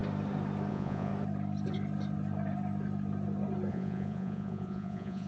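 Steady low machine hum of a room's equipment or ventilation, with a few faint clicks about one and a half seconds in.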